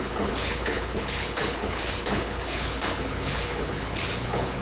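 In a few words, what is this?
hand tool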